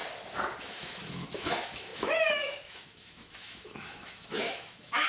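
Mastiff whining excitedly as she is let out of her crate, with one high whine that bends down in pitch about two seconds in and another near the end, between short noisy rustles.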